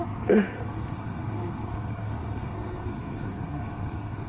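Crickets trilling in one unbroken high-pitched tone, with a person's short exclamation about half a second in.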